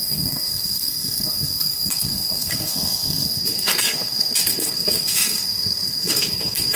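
Crickets chirring steadily in a high, even tone, with soft rustling and a few sharp clicks from about three and a half seconds in.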